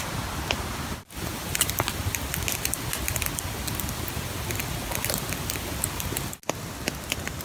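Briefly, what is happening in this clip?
Irregular sharp ticks and crackles over quiet outdoor ambience.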